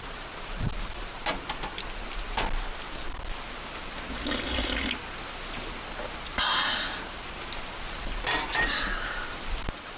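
Steady rain falling, while soju is poured from a glass bottle into a small stainless steel cup. A few sharp knocks and louder splashy spells stand out over the rain.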